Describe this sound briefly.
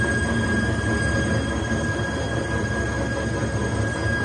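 A steady high-pitched machine whine over a low rumble.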